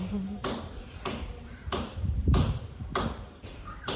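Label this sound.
hooves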